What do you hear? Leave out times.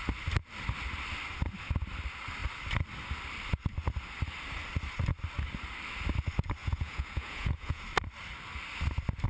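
Fischer race skis carving hard-packed snow at speed through giant slalom gates.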